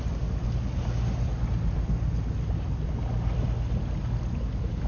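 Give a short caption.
Boat engine running low and steady at slow speed, with wind on the microphone and water moving around the hull.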